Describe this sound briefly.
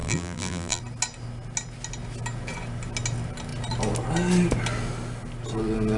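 Irregular clicks, clinks and rustles of small metal pipe fittings, tools and a rag being picked up and handled at a sink, over a steady low hum.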